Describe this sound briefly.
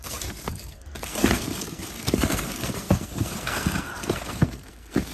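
Toys in clear plastic bags crinkling and knocking together as a hand rummages through a bin of them.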